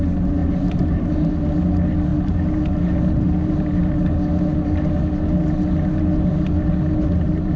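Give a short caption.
A motor running steadily under a low rumble.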